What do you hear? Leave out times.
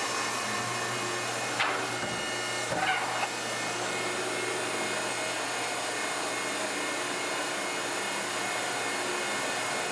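Selco baler's hydraulic power unit running steadily while the ram travels in and out of the baling chamber.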